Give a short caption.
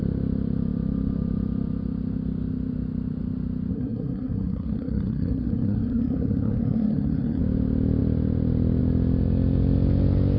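Suzuki Shogun 125's single-cylinder four-stroke engine running under way in traffic.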